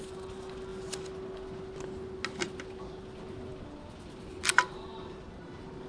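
Light clicks of paper and a plastic ink-pad case being handled, then a louder double clack about three quarters of the way through as the case's plastic lid is flipped open. A steady low hum runs underneath.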